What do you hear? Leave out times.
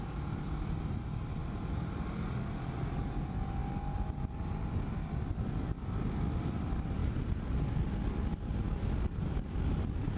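Kawasaki Ninja 650 parallel-twin engine running on the move, its pitch rising and falling as the rider works the throttle, under heavy wind rush on the microphone.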